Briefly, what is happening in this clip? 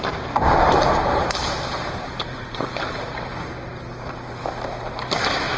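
Hockey skate blades scraping and carving on the ice, with several sharp clacks of a TPS R8 stick on the puck.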